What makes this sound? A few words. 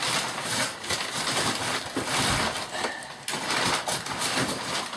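sheet rustling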